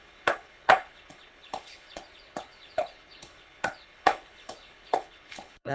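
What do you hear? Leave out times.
Wooden pestle pounding sliced galangal in a mortar, crushing it to a paste.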